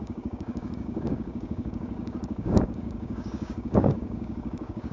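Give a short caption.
Suzuki DR-Z400SM's single-cylinder engine running at a steady low speed.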